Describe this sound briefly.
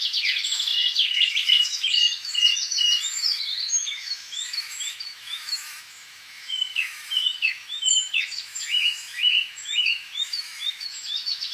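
Several small birds singing at once, a busy mix of quick chirps, downward-sweeping notes and trills.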